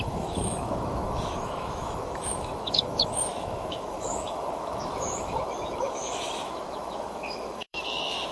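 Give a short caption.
Short, high bird chirps and calls.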